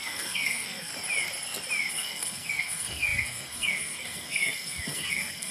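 Night-time tropical forest chorus: insects trill steadily at a high pitch, and a short call that slides downward in pitch repeats about twice a second. A few soft low thumps come in around the middle.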